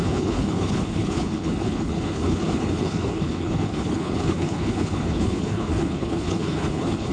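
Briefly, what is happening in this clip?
Steady cabin roar of a Boeing 747-400 on final approach, engine and airflow noise heard from a window seat beside the wing with the flaps extended. The noise holds level, heaviest in the low range.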